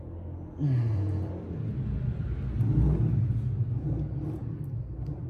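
A low engine rumble that swells about half a second in and runs on for several seconds, its pitch dipping and rising a little, like a motor vehicle going by.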